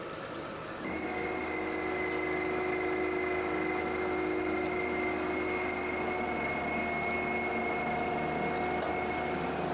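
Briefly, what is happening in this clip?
Ferry's engine running steadily with a high whine over a lower hum.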